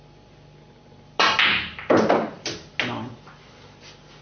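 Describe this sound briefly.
Snooker balls on a full-size table.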